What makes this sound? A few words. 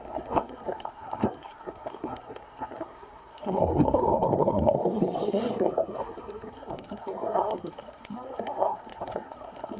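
diver's bubbles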